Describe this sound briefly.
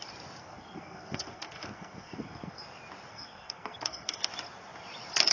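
Braided rigging lines and metal snap hooks of a kayak sail being handled as the mast stays are loosened: scattered light clicks and rattles.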